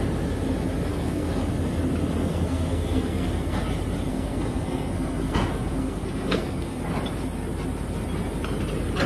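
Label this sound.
freight train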